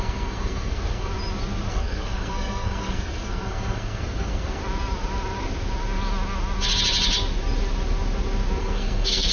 Arroyo de Humaina, Malaga, Spain - Morning by Humaina hotel
Morning outside of Humaina hotel - birds (Great Tit, Blue Tit, Blackbird), some sounds from downstairs kitchen.